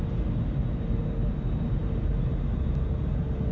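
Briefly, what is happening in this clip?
Steady cabin noise of an Airbus A320-family jet airliner descending: engine and airflow rumble with a steady hum a little under 500 Hz, heard from inside the cabin.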